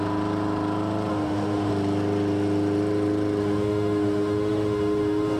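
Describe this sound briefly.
1930 Austin 7 Sports' small four-cylinder side-valve engine running hard at steady revs as the car climbs a muddy trial section.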